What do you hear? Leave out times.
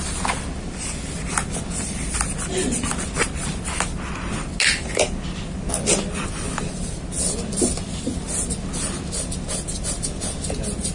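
Paintbrush bristles brushing and dabbing red paint onto paper in many short scratchy strokes.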